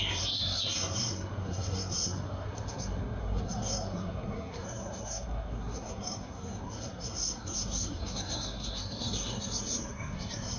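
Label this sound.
birds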